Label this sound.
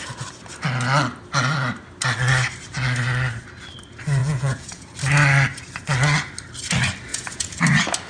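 dog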